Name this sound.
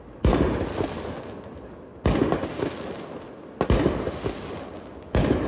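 firework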